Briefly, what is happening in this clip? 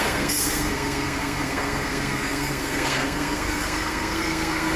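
Engine running steadily with an even drone.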